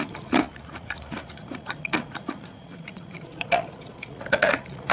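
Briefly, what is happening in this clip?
Close-up crunching as a crumbly white chalk-like block is bitten and chewed: irregular sharp crunches and crackles.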